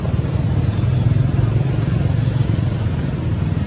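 Steady low rumble of a motor engine running.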